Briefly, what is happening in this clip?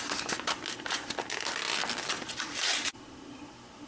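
A roll of 3M double-sided mounting tape being handled and unwrapped from its card-and-plastic packaging.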